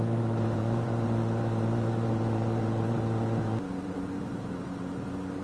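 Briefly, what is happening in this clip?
Steady drone of a Wag-Aero light aircraft's engine and propeller, heard from inside the cockpit in flight on a landing approach.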